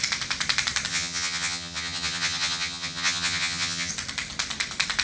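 Rapid, steady run of sharp clicks, many to the second, from a sound-trigger device used to 'tap' a horse with sound as a training cue; it starts abruptly.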